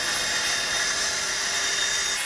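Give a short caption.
Band saw running and cutting plywood along a marked curve: a steady, high-pitched machine whine with the cutting noise shifting slightly as the board is fed and turned.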